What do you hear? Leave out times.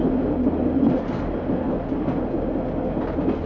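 Class 142 Pacer railbus on the move: a steady rumble with frequent short, irregular clicks and knocks throughout.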